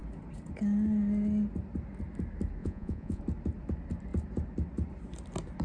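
A short steady hummed note, then a run of soft quick clicks, about four a second, from glue being dotted out of a plastic squeeze bottle.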